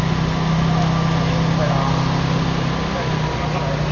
Birds singing, Chicken sounds, Small fishing port
Zoom H2n MS+XY
Liuqiu Township, Pingtung County, Taiwan, 2 November, 08:43